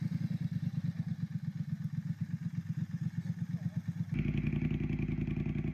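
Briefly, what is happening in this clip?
Triumph Thruxton RS's 1200 cc parallel-twin through Weslake cone shorty slip-on mufflers, no decat. It runs past with the note falling in pitch.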